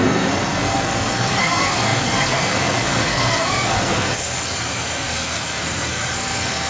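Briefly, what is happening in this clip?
Sawmill log bandsaw (Ustunkarli UHM 140 H) running and sawing logs fed by a hydraulic log carriage: a loud, steady sawing noise throughout.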